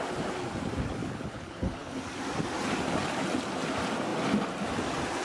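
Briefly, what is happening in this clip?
Sea water rushing past a sailboat's hull as it sails at about nine and a half knots, with wind buffeting the microphone.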